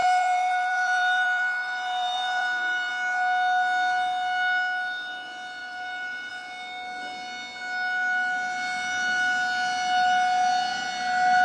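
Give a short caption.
Federal Signal 2001-130 rotating outdoor warning siren sounding a steady single tone at full speed. Its sound swells and fades slowly as the rotating horn turns toward and away.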